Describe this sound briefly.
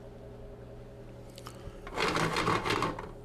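A steady low hum.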